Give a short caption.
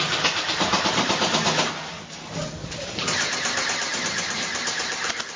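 Airsoft guns firing on full auto in two long bursts of rapid clicks.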